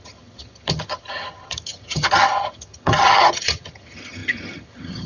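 Paper being handled and rubbed down by hand: a couple of light taps, then two short rustling, scraping passes of paper about one and a half and two and a half seconds in.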